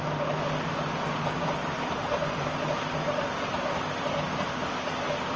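HO scale model train coaches rolling past on the track, a steady whirring rumble of small wheels on rail.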